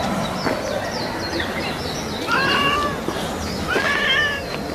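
Tabby cat meowing twice, two short meows about a second and a half apart, each rising then falling in pitch.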